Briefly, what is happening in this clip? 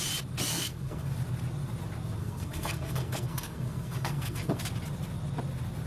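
Makita cordless drill-driver running in short bursts, driving screws, with clicks and knocks between runs.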